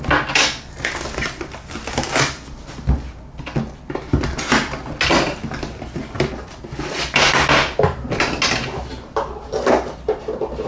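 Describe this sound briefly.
Irregular clicks, taps and rustles of a sealed trading-card tin being unwrapped and opened by hand: plastic wrap cut and stripped off, the tin handled on a glass counter and its lid taken off. A few louder knocks come along the way.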